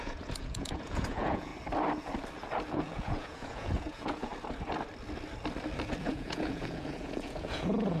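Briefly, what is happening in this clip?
Mountain bike riding down a dry dirt singletrack: tyres rolling and crunching over dirt and stones, with irregular knocks and rattles from the bike as it goes over bumps.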